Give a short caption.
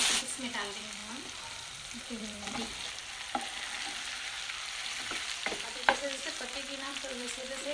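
Onion-tomato masala sizzling and frying in a kadhai while a spatula stirs it, with a few sharp knocks of the spatula against the pan.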